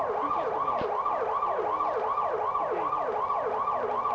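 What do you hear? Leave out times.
Police siren.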